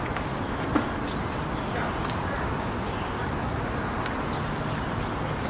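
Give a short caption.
Night insects, crickets, keep up one steady, unbroken high-pitched trill, with a few faint ticks now and then.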